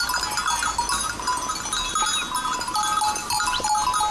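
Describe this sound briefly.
Flock of grazing sheep with a continuous jangle of many small bells clinking at a few different pitches, and occasional bleats.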